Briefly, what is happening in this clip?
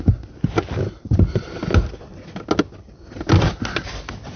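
A large plastic trim cover in a car being knocked and pressed into place by hand: a long run of irregular knocks, thuds and plastic clicks.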